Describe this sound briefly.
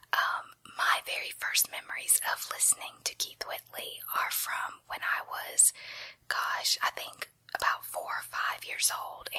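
Close-up whispered speech that goes on in short phrases with brief pauses, over a faint steady low hum.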